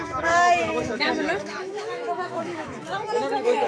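People chatting, with voices talking through the whole stretch.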